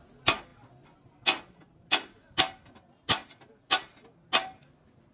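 A hammer striking metal seven times at an uneven pace, each blow sharp and short, a few with a brief ring after them.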